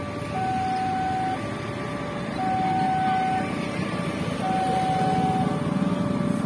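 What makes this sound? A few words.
crossing alarm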